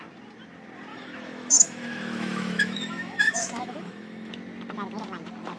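A motor vehicle's engine passing by, swelling over about a second, holding, then fading, with two short sharp high-pitched bursts near the middle.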